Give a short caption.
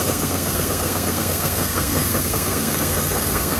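Kubota ER470 combine harvester's diesel engine running steadily while its unloading auger pours threshed rice grain into a bag, the falling grain giving a continuous hiss over the engine hum.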